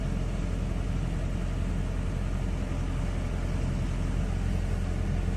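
Mini excavator's diesel engine idling steadily, a low even drone.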